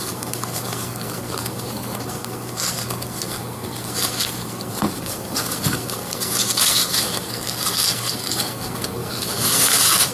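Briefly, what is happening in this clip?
Bamboo leaves rustling and crinkling as fingers untie raffia string and peel open steamed leaf-wrapped parcels.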